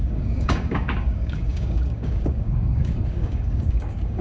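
Steady low rumble of wind on the microphone, with a few short knocks and clatters about a second in.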